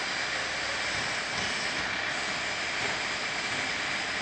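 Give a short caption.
Steady, loud machinery noise.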